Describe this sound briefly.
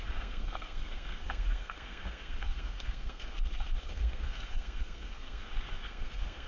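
Mountain bike ridden fast down dirt singletrack, with a low wind rumble on the camera's microphone, tyre noise and scattered knocks from trail bumps.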